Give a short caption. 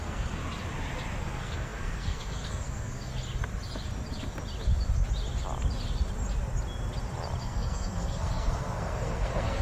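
Footsteps along a nature trail, with a low rumble of wind on the microphone and faint high chirps scattered through the background.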